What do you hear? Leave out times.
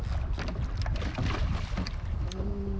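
Wind buffeting the microphone, with water splashing in short sharp bursts as a hooked snook thrashes at the surface beside the boat next to a landing net.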